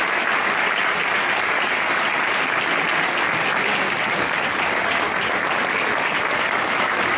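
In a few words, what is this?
applause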